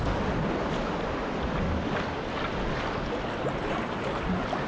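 Sea water splashing and sloshing around a sea kayak's hull as it moves, with wind buffeting the microphone.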